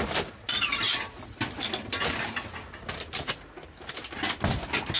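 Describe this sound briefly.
Irregular wooden knocks and clatter from a light bamboo table being lifted, moved and carried, with footsteps on a slatted bamboo floor.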